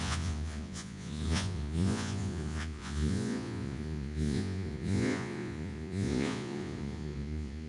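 Small off-road Suzuki jeep engine being revved repeatedly, the revs climbing and dropping back about six times over a steady running note.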